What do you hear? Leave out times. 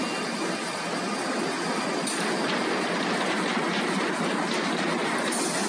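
PVC gypsum board laminating line running, a steady mechanical din.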